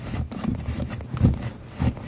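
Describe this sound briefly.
Cloth rustling and scrunching as a wrapped bundle is pushed into a stainless steel kettle, with several light knocks and clicks against the metal.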